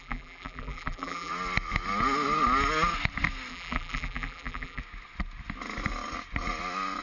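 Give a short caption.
Off-road dirt bike engine revving hard as it is ridden.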